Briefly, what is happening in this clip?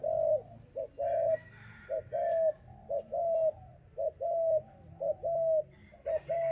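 Spotted dove cooing.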